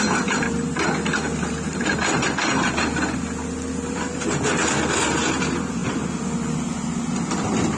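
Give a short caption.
Tata Hitachi 210 Super hydraulic excavator working: a steady diesel engine drone under frequent clatter and knocks as the steel bucket scrapes and drags rocks and mud.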